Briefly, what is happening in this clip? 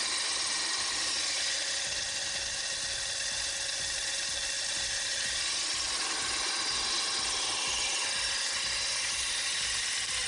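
Homemade chain-driven cutter's 250 W, 24 V DC motor switched on and running unloaded. It drives a roller chain to a small toothed disc and makes a steady whine over a fast, low rattle.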